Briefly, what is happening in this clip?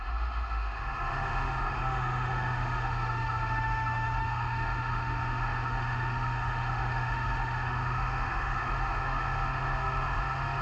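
2016 BMW S1000R's inline-four engine running at a steady road speed, heard from a camera mounted on the bike.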